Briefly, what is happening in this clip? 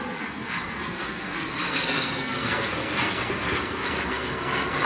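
Twin-engine business jet climbing out at high power and passing overhead: a steady jet rush that grows louder, with a thin high whine that falls in pitch as it goes over.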